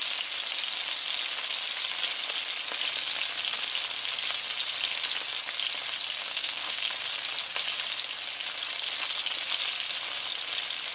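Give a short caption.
Breaded fish fillets frying in shallow oil in a nonstick skillet: a steady sizzle with fine crackling.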